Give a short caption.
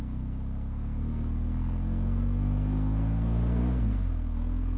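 BMW R1250 GS boxer-twin engine running on the road.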